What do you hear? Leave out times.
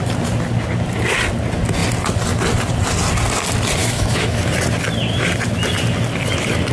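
Jack Russell–Shih Tzu mix puppies scratching and digging in dirt and gravel with their paws: rapid, irregular scrapes and clicks.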